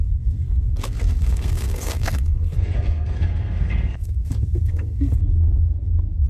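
Close rustling, scraping and knocks as a handheld phone and bedding are handled while someone climbs onto and settles on an upper sleeper-car berth, densest about a half to one and a half seconds in, over a steady low rumble of the passenger train carriage.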